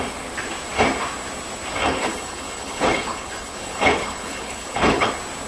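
Front-loading washing machine in its wash tumble: wet cloths and soapy water slosh and drop in the turning drum about once a second.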